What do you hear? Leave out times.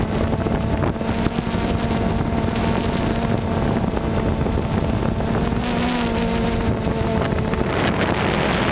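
DJI Phantom 2 quadcopter's electric motors and propellers humming steadily in flight, heard from on board.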